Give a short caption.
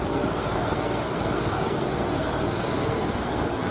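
Fishing boat's engine running steadily with a low hum as the boat motors through the water, over a constant wash of water noise.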